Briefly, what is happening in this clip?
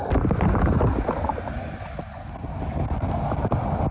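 Pool water splashing and sloshing, picked up by a phone sealed in a plastic bag, with rubbing handling noise on the microphone.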